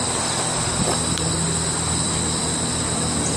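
Steady high-pitched insect trilling, with one sharp click near the middle.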